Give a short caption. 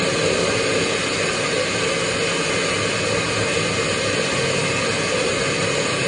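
Steady hiss while a soldering iron and desoldering braid work the pads of a circuit board.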